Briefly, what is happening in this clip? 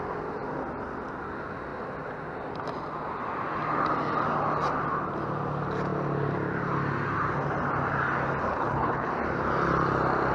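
Roadside traffic: vehicles passing.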